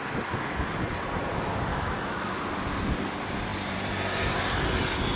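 Airbus A330-900neo's Rolls-Royce Trent 7000 jet engines running as the airliner rolls along the ground: a steady jet noise that swells slightly near the end.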